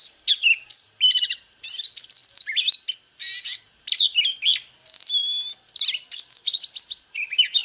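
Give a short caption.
Oriental magpie-robin singing: a long, continuous run of quick, varied whistled phrases and chirps, with brief pauses between phrases.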